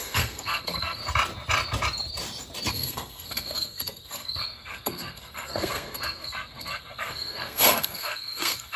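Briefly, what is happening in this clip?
An animal panting quietly, soft breaths coming irregularly.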